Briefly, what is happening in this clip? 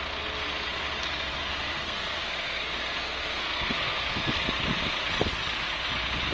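Heavy diesel truck engine idling steadily, heard from inside a truck cab, with a few brief louder swells.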